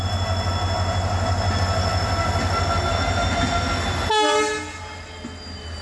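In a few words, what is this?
diesel locomotive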